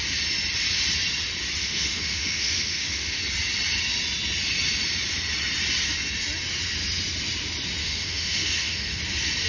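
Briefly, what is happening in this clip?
A freight train of covered hopper cars rolling past: a steady rumble and hiss of wheels on the rails, with no horn or sharp impacts.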